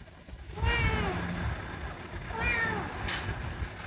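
Kitten meowing twice, two short calls that rise and fall in pitch.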